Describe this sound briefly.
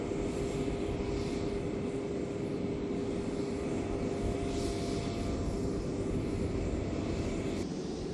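Steady jet aircraft noise from a parked airliner: an even rumble and hiss with a constant droning hum. It begins suddenly and stays level throughout.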